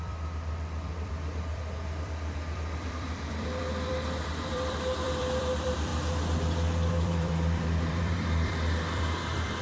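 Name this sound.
diesel train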